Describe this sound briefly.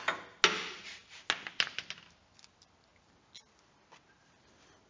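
Metal bolts clinking and tapping against the steel seat-slider brackets and frame as they are worked through the mounting holes: irregular flurries of sharp metallic clicks with short pauses between them.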